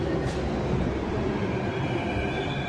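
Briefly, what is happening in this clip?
Delhi Metro train at an elevated station platform.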